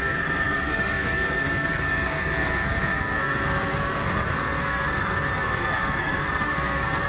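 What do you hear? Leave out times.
A 1997 Ford F-150's engine idling, heard close at the front of the engine bay, with a steady high-pitched whine from the belt-driven accessories. The owner traces the whine to the idler pulley, which reads hottest. A new A/C compressor pulley did not cure it.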